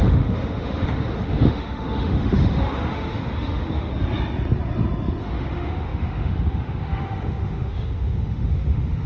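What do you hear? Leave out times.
Airbus A320-232's twin IAE V2500 turbofan engines on landing approach with gear down, passing low overhead: a steady jet rumble with a thin whine that slowly falls in pitch as it passes.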